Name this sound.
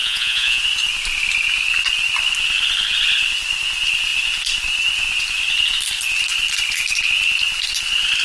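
insects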